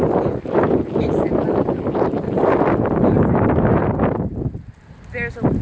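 Wind buffeting a handheld phone's microphone, loud and rough, with muffled talk under it. It drops away about four and a half seconds in, and a man's voice is heard briefly near the end.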